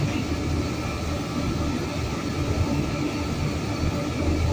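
Automatic train wash plant at work: motor-driven rotating brushes scrubbing the wet side of a railway coach with water spraying, a steady, even noise.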